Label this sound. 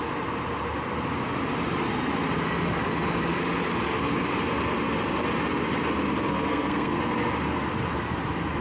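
bus engine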